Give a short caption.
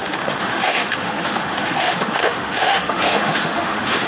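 Close-miked eating of sheep's head meat: chewing, smacking and tearing, heard as many irregular sharp wet clicks and crackles over a steady background hiss.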